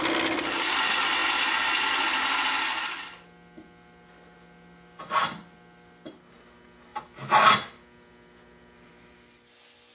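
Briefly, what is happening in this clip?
Hand tools working wood in several short spells.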